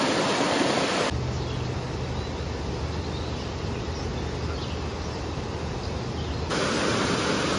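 River rapids rushing over rocks. About a second and a half in the rushing cuts out for some five seconds, leaving only a low, steady rumble, then the rapids return near the end.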